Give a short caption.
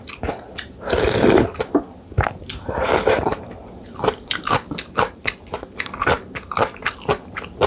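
Close-miked eating sounds.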